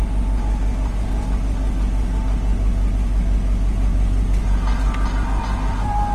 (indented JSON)
{
  "title": "Pleasanton Hwy, Bear Lake, MI USA - Refueling, Video Reverb & Snowmobile Roaring",
  "date": "2016-02-13 23:15:00",
  "description": "From pump 1, on the north side of the gas station, a video loop reverberates across the property as it issues forth from the other pumps' monitors. All is drowned out by the arrival and departure of snowmobiles. Boisterous young men can be heard. Other vehicles come, refuel and go. A late Saturday night at Saddle Up Gas & Grocery, on the east side of Bear Lake. Stereo mic (Audio-Technica, AT-822), recorded via Sony MD (MZ-NF810, pre-amp) and Tascam DR-60DmkII.",
  "latitude": "44.43",
  "longitude": "-86.13",
  "altitude": "237",
  "timezone": "America/Detroit"
}